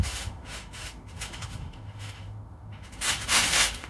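A child bouncing on a trampoline, with rustling and soft thumps from the mat and frame. The sound gets louder near the end as he drops onto his back.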